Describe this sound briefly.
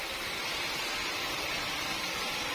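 Band sawmill sawing lengthwise through a teak log: the running blade and machine give a steady, unbroken high-pitched noise throughout the cut.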